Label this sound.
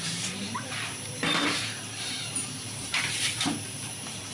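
baby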